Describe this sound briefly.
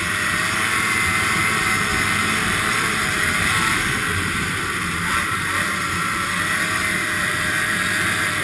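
Polaris snowmobile engine running under way, heard from on board the sled, its pitch wavering as the throttle changes.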